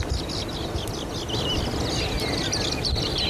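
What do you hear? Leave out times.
Dawn chorus of many birds chirping and calling at once, with rapid short chirps and scattered falling whistles, over a faint steady background.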